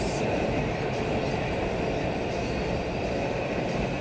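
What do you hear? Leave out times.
Steady rolling noise inside a truck cab at highway speed: engine, tyres and wind blended into one even rumble with a faint steady hum.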